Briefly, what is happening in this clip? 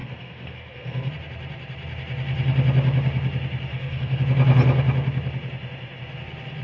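Milling machine cutting a slot in thick steel with an end mill: a steady motor hum with a heavy pulsing vibration that swells and fades.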